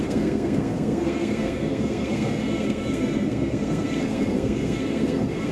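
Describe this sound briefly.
KiHa 185 series diesel railcar running along the line, heard from inside the passenger cabin: a steady low rumble of engine and wheels on rail, with faint high whining tones that come and go.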